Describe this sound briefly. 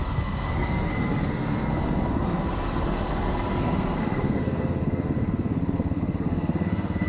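Loud, steady helicopter noise from inside the cabin with the side door open: the deep drone of rotor and engines under a constant high whine.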